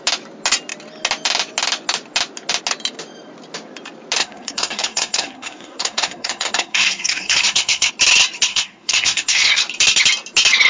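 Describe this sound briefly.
Claw hammer tapping on the thin sheet-metal panels of a disc player's case, straightening out the bends.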